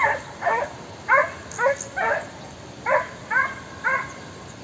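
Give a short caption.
Hare-hunting dogs giving tongue.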